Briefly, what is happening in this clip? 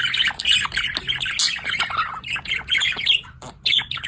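Budgerigars chattering and warbling, with sharp squawks scattered through it.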